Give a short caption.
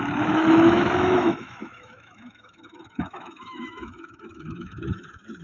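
Fiat 640 tractor's diesel engine working under load while the front blade pushes soil, with a steady whine that dips and recovers in pitch.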